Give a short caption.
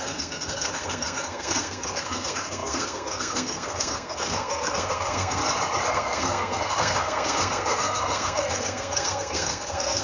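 Corvette V8 engine idling steadily, with a fast, irregular light ticking on top.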